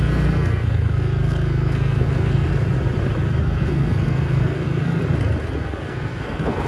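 A vehicle's engine running steadily as it drives along a rough dirt road, with a low drone that grows a little quieter about five seconds in.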